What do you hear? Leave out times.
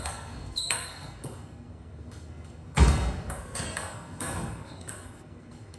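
Table tennis rallies: a plastic ball clicking sharply off paddles and the table in quick strings of hits.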